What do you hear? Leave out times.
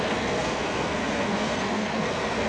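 Freight train cars, tank cars and autoracks, rolling past: a steady rumble and rattle of steel wheels on rail.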